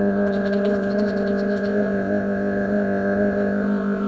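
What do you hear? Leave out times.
Steady electrical hum of a small egg incubator running: one low tone with several higher tones above it, unchanging throughout.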